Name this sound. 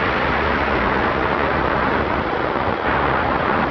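RC plane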